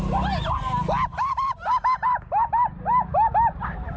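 A woman's high-pitched squeals: a quick run of short rising-and-falling cries, about five a second, starting about a second in and stopping shortly before the end.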